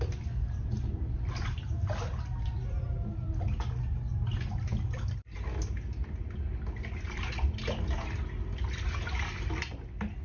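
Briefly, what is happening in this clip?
Grape juice sloshing and splashing in a plastic cooler as a pair of Crocs is dipped and swished through it, in irregular splashes over a steady low hum.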